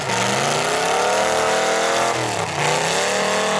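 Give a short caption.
Demolition derby cars' engines revving hard, the pitch climbing and dropping back several times.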